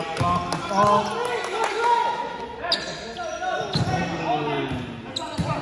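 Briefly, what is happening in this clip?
A basketball being dribbled and bounced on an indoor court, with players' voices calling out on and off throughout, in a large sports hall.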